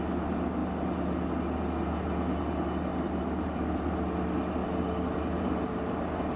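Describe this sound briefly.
A ScotRail multiple unit running past along the platform.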